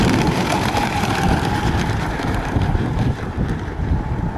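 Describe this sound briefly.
Radio-controlled racing boats running at speed, their motors' high whine rising and falling in pitch as they pass, over heavy wind rumble on the microphone.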